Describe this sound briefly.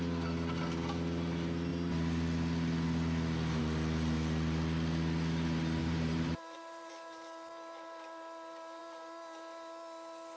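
Ventrac 4500Z compact tractor engine running steadily under load as its front mower deck cuts through brush and weeds.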